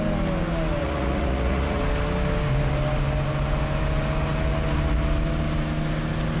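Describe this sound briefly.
Car engine accelerating hard from a standing start.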